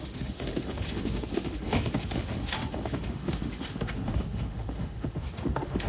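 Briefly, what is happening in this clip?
Zwartbles lambs' hooves knocking on a livestock trailer's ramp and floor as the flock trots aboard: a dense, irregular run of thuds and knocks.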